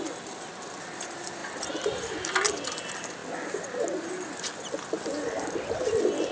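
Bijnori and Malwai domestic pigeons cooing over and over, low warbling calls overlapping throughout.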